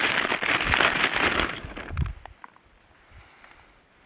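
Plant-based burgers frying in a pan, a loud burst of crackling sizzle and spitting fat that dies away about two seconds in.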